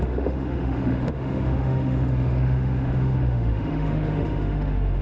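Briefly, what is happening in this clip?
Land Rover engine running under way, heard from inside the cabin as a steady low drone.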